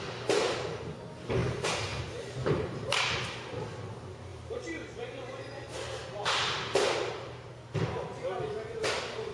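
About six sharp impacts of baseballs in an indoor batting cage, bat on ball and balls striking netting, at uneven intervals, each with a short echo in the hall.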